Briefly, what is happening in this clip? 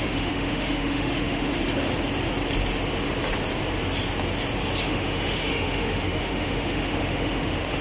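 Crickets trilling steadily: a faint, high-pitched, rapidly pulsing chirr, with a low steady hum beneath.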